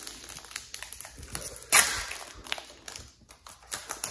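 Plastic wrapper of a trading-card pack crinkling as it is handled and opened, with one loud crackle about two seconds in.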